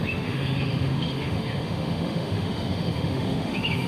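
Steady outdoor background noise with small birds chirping: a few short high chirps about a second in, and a quick series of them near the end.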